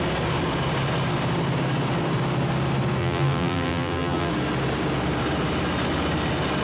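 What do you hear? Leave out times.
Yuxing YXN 94 3D high-speed computerized multi-needle chain stitch quilting machine running while it stitches a quilt: a steady, loud mechanical running noise over a low hum.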